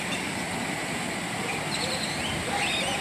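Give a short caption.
Steady outdoor background noise of a street.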